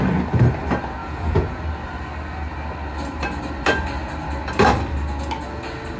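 A utensil knocking and scraping against a plastic pitcher as pancake batter is stirred: a string of sharp clicks and taps, the loudest just after the start and about four and a half seconds in.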